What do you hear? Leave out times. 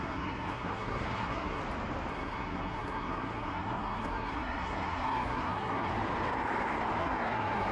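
Street traffic: road vehicles passing one after another, each swelling and fading.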